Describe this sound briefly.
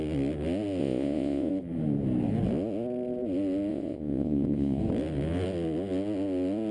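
A four-stroke motocross bike's engine heard up close from on the bike, revving hard and falling off again and again as the throttle is worked around a dirt track.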